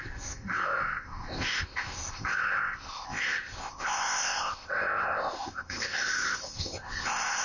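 A rapid series of short, harsh animal calls, roughly one or two a second, some overlapping.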